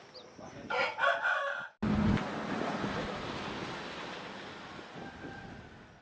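A rooster crowing once for about a second, beginning about a second in, over light knocks that fit footsteps. It cuts off suddenly and is followed by a low thump and a steady hiss that fades away.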